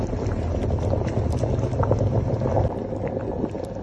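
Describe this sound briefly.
Pot of oha soup bubbling at the boil: a continuous bubbling full of small pops and crackles, over a low steady hum.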